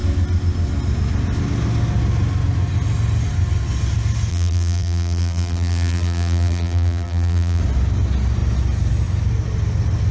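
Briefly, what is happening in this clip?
A diesel locomotive running with a loud, deep, steady rumble.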